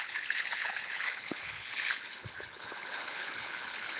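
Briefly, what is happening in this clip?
Water running steadily out of a garden hose into a pool on the ground.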